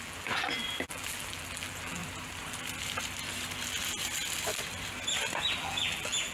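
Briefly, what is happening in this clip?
Thick prawn curry sizzling and simmering in a clay pot while a ladle stirs it, scraping and knocking against the pot's sides.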